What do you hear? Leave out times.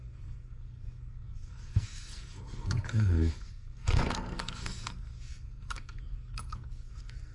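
Scattered clicks and light knocks from a small brass model engine being turned over by hand and its miniature RC carburetor being handled, over a steady low hum. The ignition is off, so the engine does not fire.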